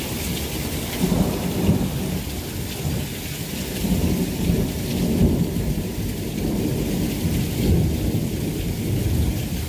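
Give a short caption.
Heavy rain pouring down.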